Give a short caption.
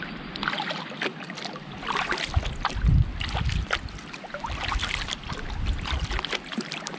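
Canoe paddling: irregular splashes and drips of water from the paddle strokes, with small knocks.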